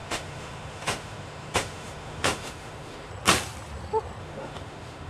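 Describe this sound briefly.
Curved machete slashing through grass and weeds, about a dozen separate swishing, chopping strokes at uneven intervals.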